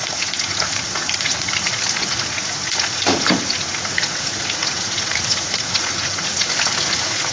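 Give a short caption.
Raw potato fries shallow-frying in hot oil in a frying pan.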